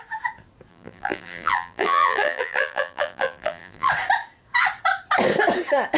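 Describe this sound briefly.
A woman laughing helplessly in repeated bursts with short pauses between them, with coughs among the laughs.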